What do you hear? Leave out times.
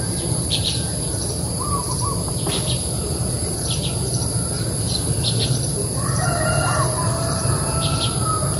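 Rural marsh ambience: insects droning steadily at a high pitch with rapid short chirps, and a few brief bird calls.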